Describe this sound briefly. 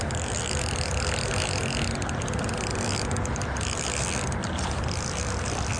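Wind buffeting the microphone: a steady low rumble with a fluctuating hiss above it.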